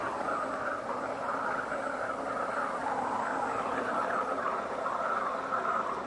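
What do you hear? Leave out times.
Techni Intec 612 abrasive waterjet, fed by a 66,000 psi pump, cutting a plate. The jet makes a loud, steady hissing rush with water splashing, and a faint high steady tone sits above it.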